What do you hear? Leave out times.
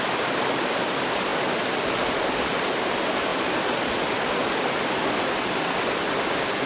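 Mountain stream rushing and spilling between mossy boulders: a steady, even rush of water.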